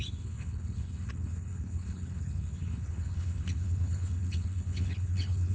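Scattered short, sharp chirps from jalak (myna) birds, about six over the stretch, over a loud steady low hum and a thin, steady high-pitched insect whine.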